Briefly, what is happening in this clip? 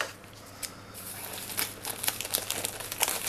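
Plastic and paper wrapping crinkling irregularly as a wrapped orchid is handled and cut open with scissors.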